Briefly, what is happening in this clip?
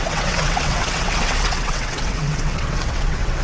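Maruti Gypsy King 4x4 engine pulling the vehicle slowly through deep wet mud ruts, with the tyres squelching and churning the mud.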